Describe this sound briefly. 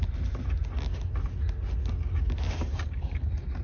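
Small clicks and scrapes of a hand tool working the screw terminals of a car-audio amplifier as the power and ground wires are taken off, over a steady low rumble.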